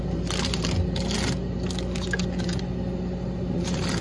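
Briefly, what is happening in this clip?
Plastic Ziploc freezer bag full of frozen mango slices being handled and shifted on a freezer shelf: irregular crinkling and rustling with a few light knocks.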